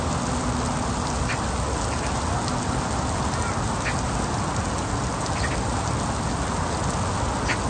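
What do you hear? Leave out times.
Heavy rain falling steadily on a paved road, roofs and foliage, with scattered single drops ticking sharply close by.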